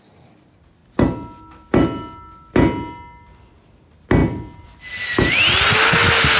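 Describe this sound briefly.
Four sharp knocks, each with a short ring, as the steel shovel head is knocked onto its wooden handle.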